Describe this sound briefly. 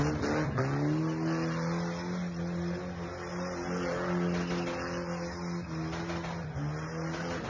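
Toyota KE70 Corolla doing donuts: its engine held high in the revs with the tyres squealing.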